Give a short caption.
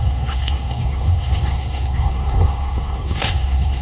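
Steady high-pitched insect drone in grassland, broken by a few sharp knocks.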